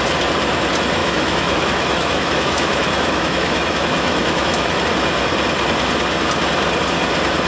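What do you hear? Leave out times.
Container freight wagons rolling past on the rails: a steady noise of steel wheels on track.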